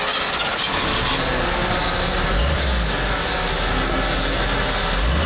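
GMC tow truck's engine running, a low rumble that builds and grows louder from about a second in, with deep surges of revving around the middle and near the end.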